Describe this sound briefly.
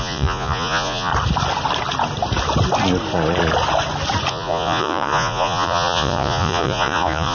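Feet wading and splashing through a shallow stream of ankle-deep water over sand, with irregular sloshes.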